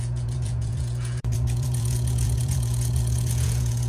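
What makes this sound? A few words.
motor hum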